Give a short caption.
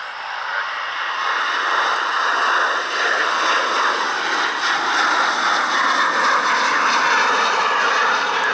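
Boeing 737-800's CFM56-7B turbofan engines at takeoff thrust.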